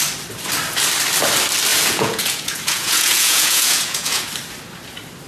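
Plastic wrapping and a plastic bag rustling and crinkling as bumper fog-light grilles are unwrapped, with two light knocks as a part is handled or set down; the crinkling is loudest a little past the middle.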